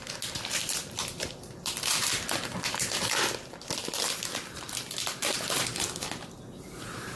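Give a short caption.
Foil wrapper of a Pokémon trading card booster pack crinkling as it is torn open by hand.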